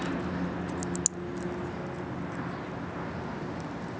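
Small metal clicks of the SOG Crosscut multi-tool's blades and tools being folded shut, with one sharper snap about a second in, over steady background noise.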